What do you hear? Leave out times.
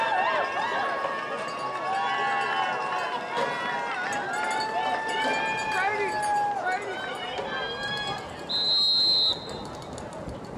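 Many spectators shouting and cheering at once, with high-pitched voices overlapping.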